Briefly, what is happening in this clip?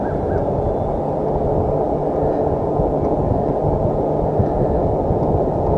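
Steady rumbling wind-and-road noise on the microphone of a moving e-bike, with no clear pitch.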